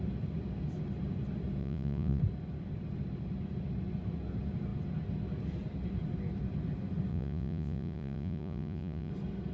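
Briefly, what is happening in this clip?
Cabin noise of a Bombardier CRJ200 at takeoff power during liftoff and initial climb: the rear-mounted GE CF34 turbofans and airflow make a steady low rumble.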